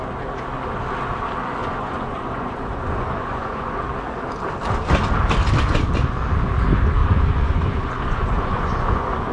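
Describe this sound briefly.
A motor vehicle's engine running steadily while moving, its hum shifting in pitch now and then, with a few clicks.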